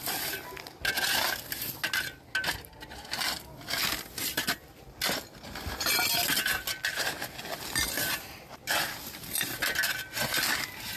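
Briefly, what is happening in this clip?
Irregular clinks and knocks of small hard objects being handled, many sharp strikes coming at uneven intervals.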